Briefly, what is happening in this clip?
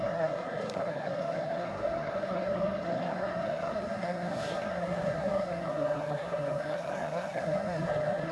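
Electric potter's wheel motor humming steadily, a constant even drone while the wheel turns slowly.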